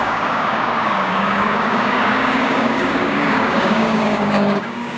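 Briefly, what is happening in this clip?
A modified car accelerating hard.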